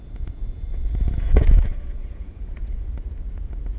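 HobbyKing Stinger 64 electric ducted-fan RC jet making a fast, close speed pass. Its rushing fan noise builds, peaks sharply about one and a half seconds in, then falls away, with wind rumble on the microphone.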